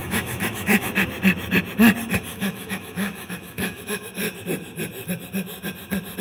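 A woman panting hard and fast, loud in-and-out breaths through the open mouth in an even rhythm of about four to five a second: the breathing of someone badly out of breath.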